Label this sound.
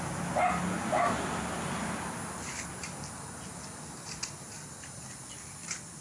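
dog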